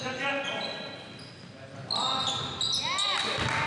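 Basketball game sounds in a gym: sneakers squeaking on the hardwood floor in short high-pitched chirps and a few gliding squeals, with the ball bouncing and players' voices, echoing in the hall. It gets busier from about halfway through.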